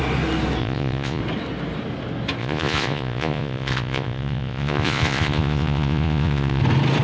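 Honda tricycle motorcycle engine idling, then revved hard about four and a half seconds in and held up, picking up without hesitation with a fuel-saver freshly fitted to its air filter. A few light clicks sound during the idle.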